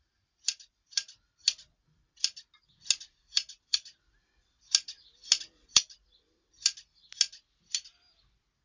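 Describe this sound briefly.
Large hand scissors snipping through a sheep's fleece in quick, crisp cuts, mostly in pairs or threes and repeating steadily as the wool is sheared off by hand.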